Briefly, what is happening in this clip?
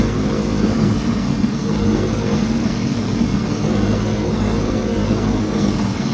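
Stationary belt sander running steadily while an OSB panel is held against the moving belt: a constant motor hum under a continuous sanding hiss.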